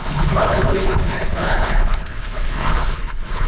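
Caving gear, clothing and rope rustling and scraping against the rock wall during a rappel down a pit. A faint, distant voice is heard about half a second in.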